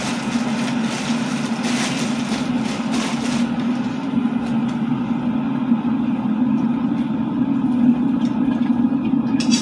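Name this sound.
pots and utensils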